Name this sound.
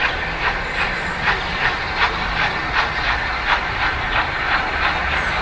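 steam locomotive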